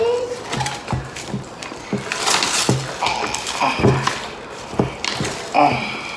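Wet glue-and-Tide slime being squeezed and kneaded by hand in a glass bowl: irregular squelches and sticky popping clicks, with a few short child vocal sounds in between.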